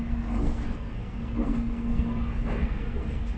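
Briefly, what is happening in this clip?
Electric airport train running, heard inside the passenger car: a steady low rumble with a hum that fades in and out several times.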